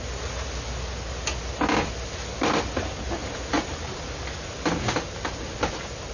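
Soft footsteps and light knocks, about a dozen irregular ones with the loudest about two and a half seconds in, as someone steps down into a boat's cabin, over a faint low hum.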